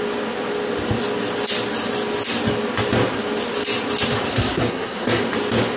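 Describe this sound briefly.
Hand brush scrubbing over a fresh aluminium weld, cleaning the bead.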